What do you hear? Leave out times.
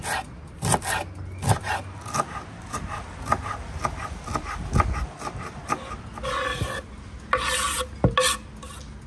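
Kitchen knife chopping tomatoes and fresh herbs on a wooden cutting board, in runs of quick sharp strokes.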